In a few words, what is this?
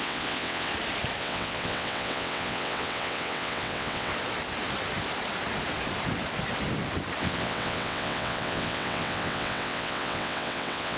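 floodwater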